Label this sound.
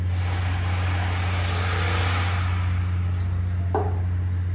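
engine parts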